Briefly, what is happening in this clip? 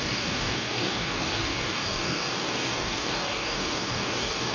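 A 1995 Haas VF-3 CNC vertical mill's end mill cutting a metal block into soft jaws.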